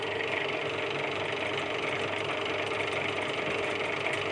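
Homemade coil-winding machine running steadily at low speed: a salvaged washing-machine motor driving a washing-machine gearbox through a small fan belt, turning a speaker voice-coil former. A steady mechanical hum with a few held tones.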